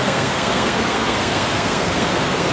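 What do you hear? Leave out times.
Rushing water of a fast, rocky river running over rapids.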